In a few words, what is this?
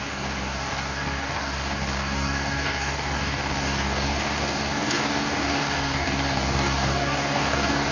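backhoe loader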